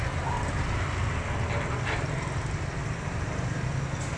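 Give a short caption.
Street traffic: a steady low engine rumble from vehicles on the road.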